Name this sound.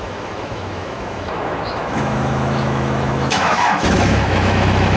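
truck engine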